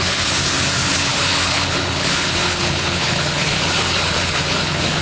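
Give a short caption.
Jet JMD-15 mill/drill, retrofitted to CNC, running its spindle while an end mill cuts a curved slot into a cast-iron brake rotor.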